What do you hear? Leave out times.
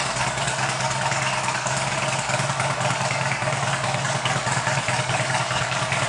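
2007 Harley-Davidson Street Glide's Twin Cam 96 V-twin engine idling steadily.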